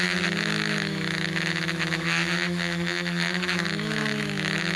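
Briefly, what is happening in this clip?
F450 quadcopter's four brushless motors and propellers in flight, a steady buzzing hum with a strong hiss of prop wash on the onboard camera's microphone.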